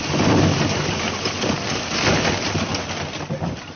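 Lumps of water-quenched charcoal sliding and clattering out of a tipped metal drum onto a plastic tarp: a dense rattle of many pieces, loudest in the first three seconds, with two surges.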